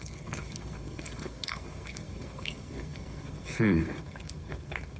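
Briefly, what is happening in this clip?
A person chewing segments of citrus fruit, with faint wet mouth clicks.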